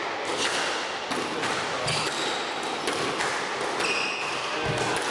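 Squash rally: the ball knocking sharply and irregularly off racquets and court walls, echoing in the court, with short high squeaks of players' shoes on the court floor.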